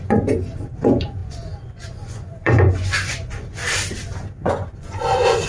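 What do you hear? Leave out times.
Spatula stirring chicken in its gravy in a cooking pan.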